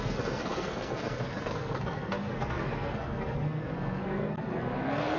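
Car engine being revved, its pitch rising in a short sweep near the start and then climbing in a long sweep that peaks near the end.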